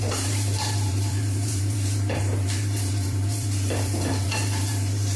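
A spatula scraping and tapping in a frying pan as pieces of tofu are stirred and turned, in a series of short, uneven scrapes over a steady low hum.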